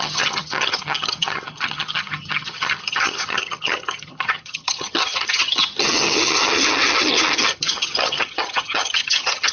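Close-miked eating sounds of a person chewing mala-sauced pork trotters: a quick stream of wet smacks and clicks. About five and a half seconds in, a loud, steady rushing hiss lasts about a second and a half.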